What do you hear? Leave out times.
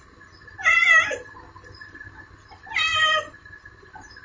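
A cat meowing as it is lathered with shampoo during a bath.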